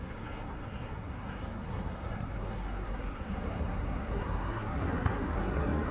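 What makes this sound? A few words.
boat engine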